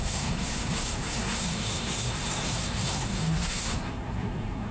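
Blackboard duster wiping chalk off a chalkboard in quick back-and-forth strokes, about three a second, stopping about four seconds in.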